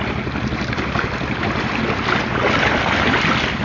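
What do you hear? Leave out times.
Wind on the microphone over lapping shallow water.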